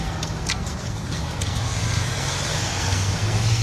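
City street traffic: a vehicle engine's low, steady hum with road noise, growing louder near the end as it passes close by.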